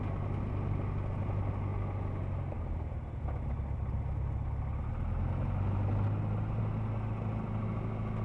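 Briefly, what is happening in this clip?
Single-engine light plane's piston engine and propeller running at taxi power, a steady drone heard from inside the cockpit.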